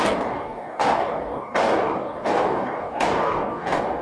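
Pro wrestlers' strikes landing on bare skin in the ring: six sharp smacks about three-quarters of a second apart, each echoing in a gym hall.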